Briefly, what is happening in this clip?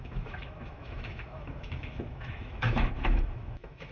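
Low rustling movement.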